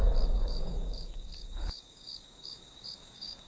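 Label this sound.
insect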